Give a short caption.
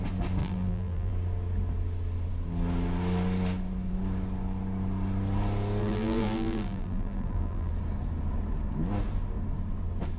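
BMW M4's twin-turbo straight-six, tuned to about 720 bhp and breathing through an Armytrix exhaust, accelerating hard through the gears. Its pitch climbs in repeated runs and drops sharply at each upshift, with sharp cracks around several of the gear changes.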